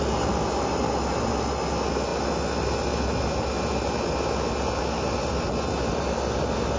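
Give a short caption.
Refrigeration condensing unit running steadily: the condenser fan's rush of air and the compressor's hum, loud and unchanging.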